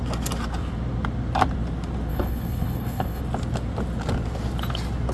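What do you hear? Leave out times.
Small clicks and taps of an RV door lock's parts being fitted and handled, over a steady low hum.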